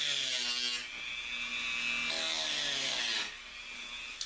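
Handheld rotary tool with a cutoff disc whining as it cuts into model railroad track, in two stretches with a short dip about a second in. It stops after about three and a half seconds, leaving a few faint clicks.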